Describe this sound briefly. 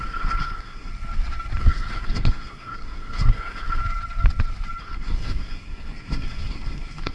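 Mountain bike descending a rocky, leaf-covered trail: rumbling wind on the microphone, with rattling and sharp knocks as the tyres hit stones and roots. A high steady tone comes and goes in stretches throughout.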